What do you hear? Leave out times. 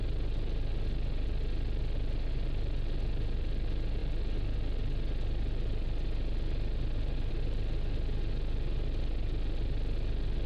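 Steady cabin drone of an AgustaWestland AW109 twin-turbine helicopter in cruise flight, heard inside the cockpit. A deep rotor and engine rumble runs under a faint steady turbine whine, unchanging throughout.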